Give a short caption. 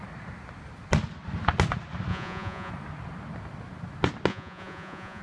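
Aerial fireworks shells bursting in the pre-finale of a display.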